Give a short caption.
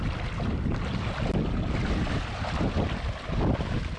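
Wind buffeting the action camera's microphone in a loud, uneven rumble, mixed with water sloshing and splashing from wading through shallow water.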